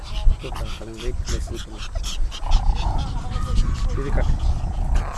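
A pen of small puppies making short, scattered noises, over a low rumble of wind on the microphone.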